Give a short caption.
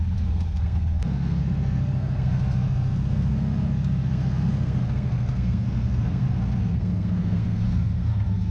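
Side-by-side utility vehicle's engine running under way on a dirt trail, heard from inside the cab.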